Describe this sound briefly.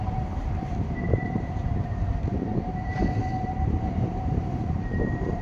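A tram running close by: a low rumble under a steady whine, with a fainter, higher tone coming and going.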